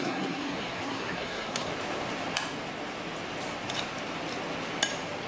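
Fork stirring lobster salad in a glass mixing bowl, with scattered light clinks of metal on glass, about seven of them, over a steady hiss.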